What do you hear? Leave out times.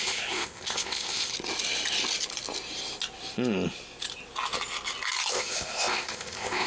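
A person biting and chewing wavy Pringles crisps close to the microphone, a continuous run of crunching and crackling.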